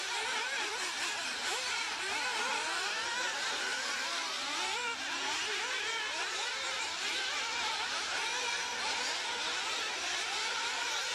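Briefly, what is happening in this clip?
Several 1/8-scale nitro off-road RC buggies running on a dirt track. Their small high-revving engines overlap, rising and falling in pitch as they accelerate and brake through the corners.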